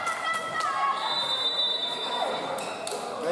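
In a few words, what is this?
crowd chant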